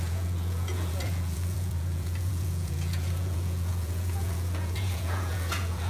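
Fried oyster omelette sizzling on a large flat wok while a metal spatula scrapes and scoops it onto a plate, with scattered clicks of the spatula and one sharp clink near the end. A steady low hum runs underneath.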